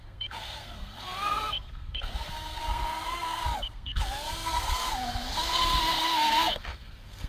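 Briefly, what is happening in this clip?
Motor of a small radio-controlled catamaran speed boat running across the water, its whine rising and falling in pitch as the throttle is worked through turns. Wind gusts on the microphone, and the sound briefly cuts out many times.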